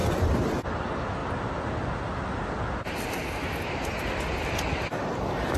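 Wind buffeting the phone's microphone over the sound of sea surf breaking, a steady rushing noise with a low rumble.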